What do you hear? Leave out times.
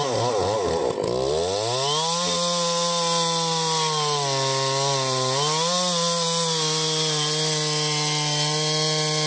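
Stihl MS 660 two-stroke chainsaw with a 42-inch bar cutting through sawmill slab offcuts at full throttle. Its engine note drops and climbs back several times between cuts.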